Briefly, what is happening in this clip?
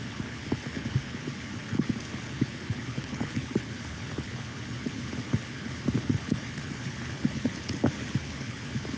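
Rain falling on the nest webcam: many irregular taps of drops hitting the camera and microphone, some louder than others, over a steady low background of rain.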